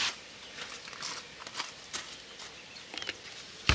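Folding foam mattress and wooden boards being shifted in a car's cargo area: a brushing slide at the start, scattered light knocks and taps, and a louder thump near the end.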